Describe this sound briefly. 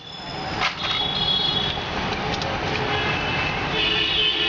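Busy roadside traffic noise: vehicle engines running steadily.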